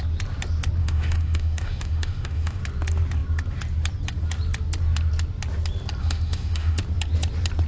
bamboo drain, Kodai-ji zen garden, Kyoto - water drop staccato
Kyōto-fu, Japan, 9 November 2014